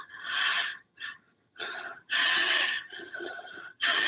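A woman breathing heavily in three ragged, audible breaths, the one about two seconds in the longest and loudest: acted panic breathing.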